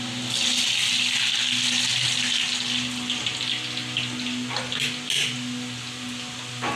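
Dough strands sizzling in hot frying oil in a kadai. The sizzle swells about half a second in and fades over the next few seconds. Then come a few sharp metal clinks from the steel sev press being handled, the loudest a little past halfway, over a low steady hum.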